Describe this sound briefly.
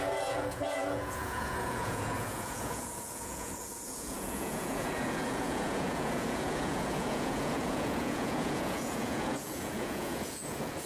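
Freight train passing close by.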